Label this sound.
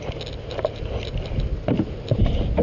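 camera handling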